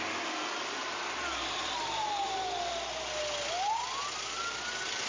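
A siren wails, its pitch sweeping slowly down and back up over a few seconds, over the low rumble of a heavy truck's engine.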